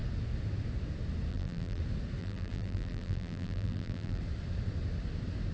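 Steady low rumble of outdoor background noise with no distinct event.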